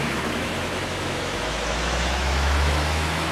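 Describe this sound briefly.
Cars driving over a level crossing on wet asphalt.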